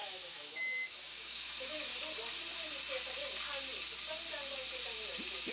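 Small tap bell on the floor, rung twice by the dog: two short, clear dings about a second apart. Under it a steady sizzle carries on throughout.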